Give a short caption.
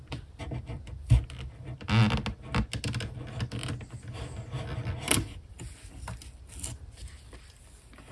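Hobby knife cutting and scraping through old wood veneer and its substrate layer on a radio cabinet. It makes irregular scratching strokes broken by sharp clicks as the blade bites and the pieces come away.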